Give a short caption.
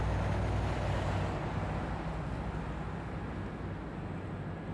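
Road traffic going by.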